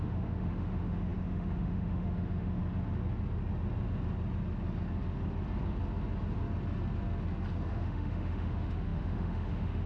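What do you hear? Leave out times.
River tour boat's engine running with a steady low throbbing rumble as the boat manoeuvres sideways in to the pier.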